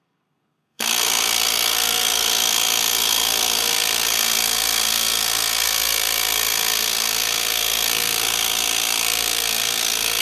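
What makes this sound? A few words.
power tool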